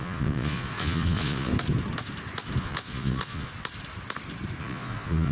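A hammer drives a fencing staple into a wooden fence post over barbed wire: about ten sharp strikes in quick succession, roughly two to three a second, then they stop.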